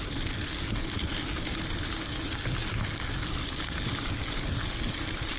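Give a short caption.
Wide mountain bike tyres rolling over a dirt and gravel trail: a steady crunching rumble scattered with small clicks of grit, with wind buffeting the microphone.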